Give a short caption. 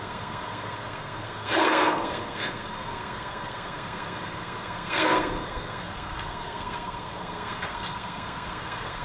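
Stainless-steel barbecue drum parts being handled.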